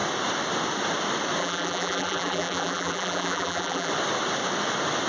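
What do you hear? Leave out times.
Small waterfall and stream rushing over rocks: a steady, even rush of water.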